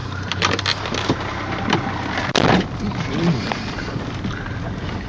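Car running slowly over a rough, stony dirt track, heard from inside the cabin: a steady low engine hum with sharp knocks and clatter as the wheels and suspension hit stones, the loudest knock about two and a half seconds in.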